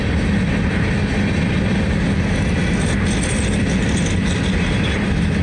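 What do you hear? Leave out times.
Steady rumble of a car driving at speed alongside a freight train of empty hopper cars, the road and rail noise mixed together.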